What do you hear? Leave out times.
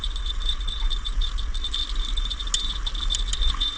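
Wind rumbling on the microphone, with a faint steady high-pitched whine and a few scattered light clicks.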